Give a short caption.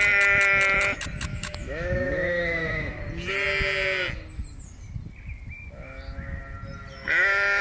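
Sheep bleating, a long run of drawn-out, wavering calls one after another.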